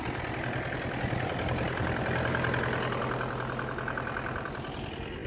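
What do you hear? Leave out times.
Farm tractor's diesel engine running steadily under load as it pulls on a tow chain.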